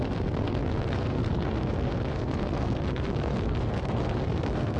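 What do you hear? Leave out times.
Steady wind rush and road noise picked up by a camera mounted on the hood of a moving car, loudest in the low rumble.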